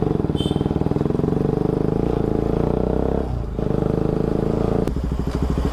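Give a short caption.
A Bajaj Pulsar RS200's single-cylinder engine running as the motorcycle rides along.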